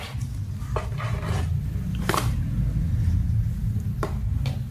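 Kittens pawing at and shifting inside a thin cardboard carton: scattered light scrapes, taps and rustles of the card, over a steady low hum.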